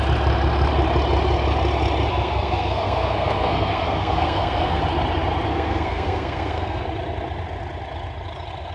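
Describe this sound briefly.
Two-tone horns of Class 37 diesel locomotives sounding a rhythmic string of short and long blasts as a football salute.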